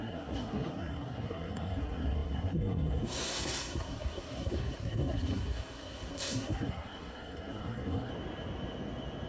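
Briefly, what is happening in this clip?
BNSF EMD GP60 diesel freight locomotives moving slowly with a steady low engine-and-track noise.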